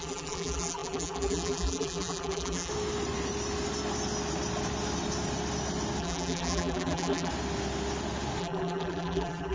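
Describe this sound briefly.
Dasmesh 726 tracked combine harvester working through ripe grain, its engine and threshing machinery running under load with a loud, steady drone. A constant humming tone rides on top throughout.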